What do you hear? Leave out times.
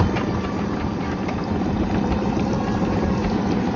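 Small boat's outboard motor running steadily at low revs.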